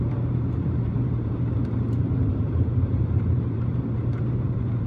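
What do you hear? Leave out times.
Steady rumble and low hum of a passenger train in motion, heard from inside its dome car as it runs alongside a container freight train, with a few faint clicks.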